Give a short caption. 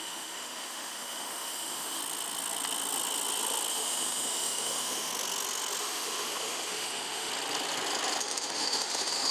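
G scale live steam locomotives running on a garden railway track.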